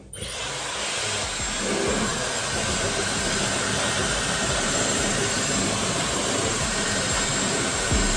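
Handheld hair dryer switched on about half a second in, blowing with a steady rush of air and a faint high motor whine.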